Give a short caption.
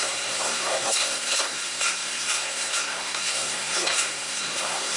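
Food sizzling on a hot steel teppan griddle, with metal spatulas scraping and clicking against the plate again and again as an okonomiyaki is turned and the griddle worked.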